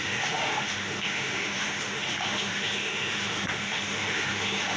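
Pieces of chapati deep-frying in hot oil in a kadai: a steady sizzling and bubbling of the oil with scattered small crackles and pops.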